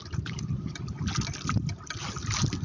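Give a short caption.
Water sloshing and splashing, loud, irregular and continuous, with many small splashes throughout.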